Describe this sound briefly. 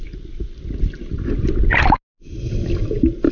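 Muffled underwater sound recorded with the camera submerged in shallow sea water.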